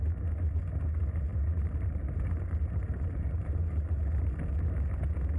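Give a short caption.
Steady, loud low rumble of wind and road vibration on a bicycle-mounted GoPro camera while riding.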